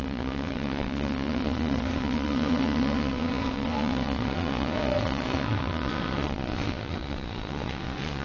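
Berlin U-Bahn F87 train heard from inside the passenger car: a steady motor hum over wheel and rail rumble. Falling whines follow in the second half as the hum fades away, typical of the train slowing down.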